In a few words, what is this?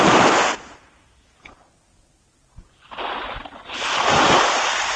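surf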